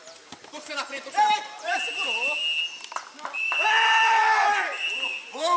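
Players shouting on an outdoor football pitch, over two long blasts of a referee's whistle about a second in length and nearly two seconds in length, the second joined by a long held shout. The whistle is typical of the full-time whistle ending the match.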